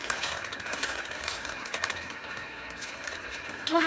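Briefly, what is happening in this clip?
Hot Cheetos being chewed: scattered faint crunches and clicks over a steady low background hum.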